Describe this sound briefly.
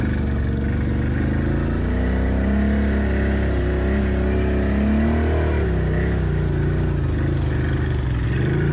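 ATV engine running under way.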